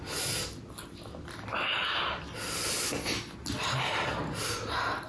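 A person sniffing and breathing hard, five or six short noisy breaths about a second apart, the reaction to eating very spicy food.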